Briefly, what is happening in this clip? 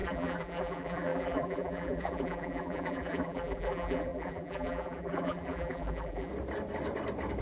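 Rapid, steady mechanical clicking over a low hum, typical of a sailboat winch's pawls as it is cranked to hoist a person up the mast on a halyard.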